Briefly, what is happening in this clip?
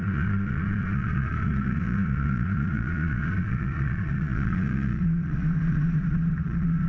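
Snowmobile engine running steadily under way, its pitch dipping and climbing back several times, with a higher whine running above it.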